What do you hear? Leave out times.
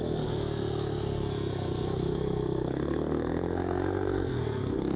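Honda CRF110F pit bike's small four-stroke single, fitted with an aftermarket exhaust, being ridden hard, its pitch climbing and dropping over and over as the throttle opens and closes through the gears.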